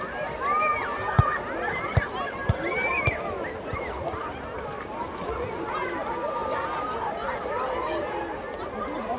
Lots of kids and families on a beautiful hot summer Sunday afternoon.
Berlin, Germany, 2 August 2015